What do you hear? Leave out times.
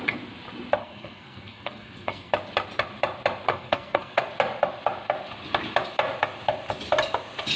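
Wooden spatula stirring and scraping onion-tomato masala frying in oil in a pot, over a steady sizzle.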